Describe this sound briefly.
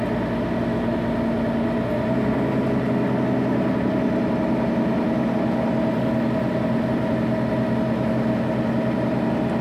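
Mercedes-Benz Citaro city bus's OM 457 hLA straight-six diesel idling steadily while the bus stands at a stop, heard close behind the rear-mounted engine.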